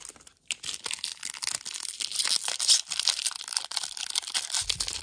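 Foil wrapper of a trading-card pack crinkling and tearing as the pack is opened, a dense run of crackles starting about a second in.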